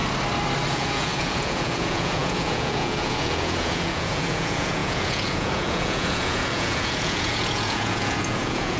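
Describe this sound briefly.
Steady road traffic noise from a busy street, with vehicle engines running.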